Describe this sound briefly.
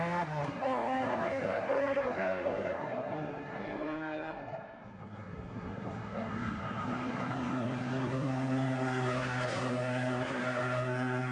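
Modified time-attack race cars at full throttle on a circuit.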